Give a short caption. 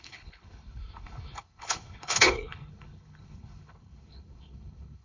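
A sharp shot from an APS APM50 CO2-powered bolt-action airsoft sniper rifle.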